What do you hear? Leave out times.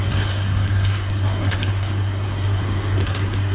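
Scattered small clicks and taps of hands handling plastic parts and a connector inside the opened chassis of a Dell Latitude E7440 laptop.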